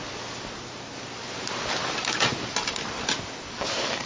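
A handful of short, sharp taps and clicks at uneven intervals over faint room hiss, starting about halfway through.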